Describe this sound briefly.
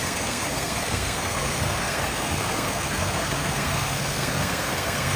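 Steady rushing of water pouring down a fountain cascade wall into a pool.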